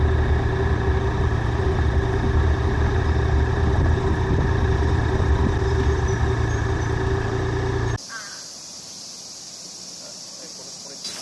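Yamaha Niken GT leaning three-wheeler's inline three-cylinder engine running steadily under way, mixed with wind rush, heard from a camera on the bike. About eight seconds in it cuts off abruptly to a much quieter outdoor background with insects buzzing.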